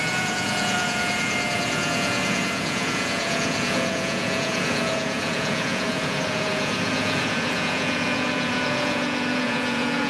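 Eurocopter EC 155 helicopter's twin turboshaft engines and rotor running on the ground after landing: a loud, steady noise with several whining tones that slowly fall in pitch.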